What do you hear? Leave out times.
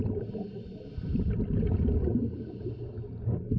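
Scuba regulator breathing heard underwater.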